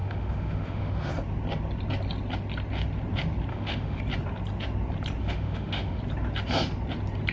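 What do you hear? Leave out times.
Close-miked chewing of chewy stir-fried rice cakes: many soft, wet mouth clicks and smacks, with a few sharper clicks standing out, over a steady low hum.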